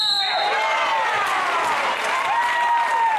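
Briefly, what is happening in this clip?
Basketball bouncing on a hardwood gym floor during play, with players and spectators calling out and shouting, echoing in a large gym.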